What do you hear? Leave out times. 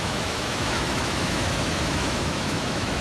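Black Sea surf.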